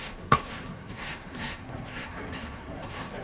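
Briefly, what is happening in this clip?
Peanuts being stirred through hot salt in a kadai with a wire-mesh strainer: irregular scraping and rattling of the metal strainer against the pan as the nuts and salt are turned over.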